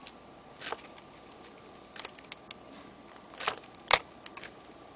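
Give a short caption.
Scattered handling clicks and rustles from a hand-held camera and fingers moving close to the microphone.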